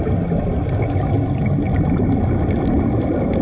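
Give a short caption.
Muffled underwater noise through a camera's waterproof housing on a scuba dive: a steady low rumble of water, swelling now and then with the gurgle of divers' exhaled regulator bubbles.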